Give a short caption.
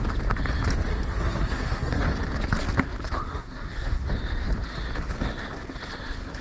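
Mountain bike riding fast down a dirt forest trail: wind buffeting the microphone over the rumble of the tyres on dirt, dry leaves and stones, with the bike rattling and knocking over the bumps.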